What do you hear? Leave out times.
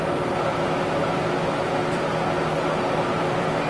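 Steady cabin noise inside an Airbus A380 climbing after takeoff: the hum and rush of the jet engines and airflow.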